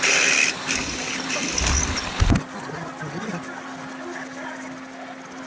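Drill press boring a large hole into the steel end of a tube axle, the bit cutting with a rough hiss, then a sharp knock about two seconds in. After that the drill press motor runs on with a steady low hum.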